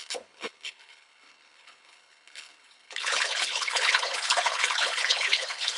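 Water pouring or running, starting suddenly about halfway through as a loud, steady rush.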